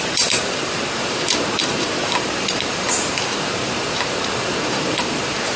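Light, scattered clicks of a small machine screw and metal clamp parts being handled as the screw is started by hand into a drone's landing-gear clamp: a quick run of four at the start, then a few sparse ones, over quiet room tone.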